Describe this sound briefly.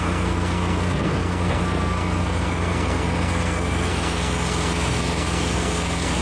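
Firewood processor running steadily on its engine, with split softwood knocking as it drops out of the splitter, a few sharper knocks along the way.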